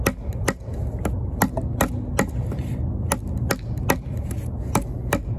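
Kizer Justice II fixed-blade knife, a D2 steel drop-point blade, chopping into a knotty piece of wood. It gives a quick series of sharp whacks, about two or three a second, with a short pause about halfway.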